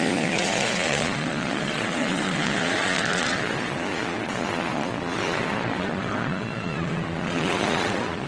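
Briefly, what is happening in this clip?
Several sport quad (ATV) engines running hard and revving as they race an indoor dirt track, their pitch rising and falling through the corners and jumps.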